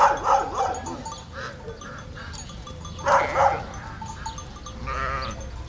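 Sheep bleating: two loud wavering bleats about half a second and three seconds in, and a fainter one near the end. Small sheep bells clink faintly in between.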